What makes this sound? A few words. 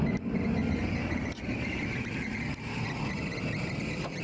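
drive belt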